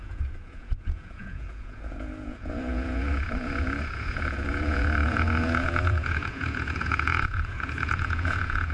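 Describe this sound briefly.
Two-stroke motocross bike engine revving hard and dropping off again and again as the rider shifts and rolls on the throttle.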